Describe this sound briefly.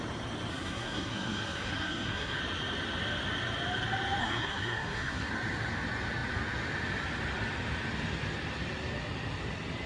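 JR Central 313 series electric train pulling out, its inverter-driven traction motors whining and rising in pitch as it gathers speed over the steady rumble of wheels on rail.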